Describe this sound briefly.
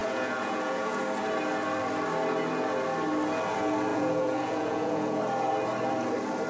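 Cologne Cathedral's bells pealing together, many overlapping bell tones ringing on steadily.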